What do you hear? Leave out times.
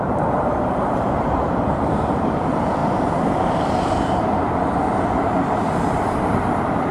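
Steady rolling noise of a light rail train passing.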